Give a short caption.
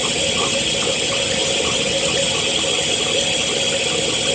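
Bathroom sink tap running steadily, water pouring into the basin.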